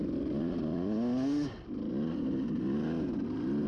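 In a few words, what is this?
dirt bike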